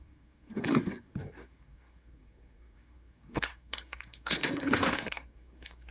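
Small plastic gummy-candy packets crinkling as they are squeezed and handled, the loudest crinkle lasting about a second a little past the middle. Shorter rustles of items being picked up come about half a second in, and a few light clicks near the end.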